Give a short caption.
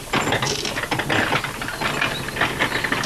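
Rapid, irregular clicking and knocking from hand work on a small home-built railway brake van, a ratchet-like mechanical clatter.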